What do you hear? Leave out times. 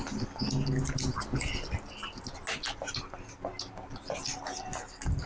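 People eating rice and chicken curry by hand: wet chewing and lip smacks, with fingers squishing and mixing rice on metal plates, heard as a string of short sharp clicks and smacks.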